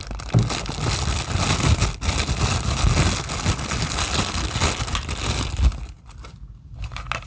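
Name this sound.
plastic bag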